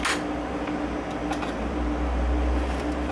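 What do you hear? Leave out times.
1965 Admiral AM/FM tube radio running, giving a steady low hum and hiss from its speaker with no station pulled in, because it has no antenna. A few sharp clicks sound during it.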